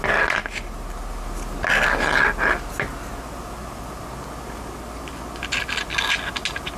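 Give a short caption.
Small plastic propellers being pressed by hand onto a micro quadcopter's motor shafts, with plastic handling noise.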